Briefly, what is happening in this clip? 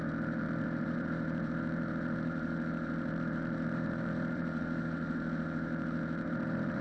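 Motorcycle engine running under way at road speed.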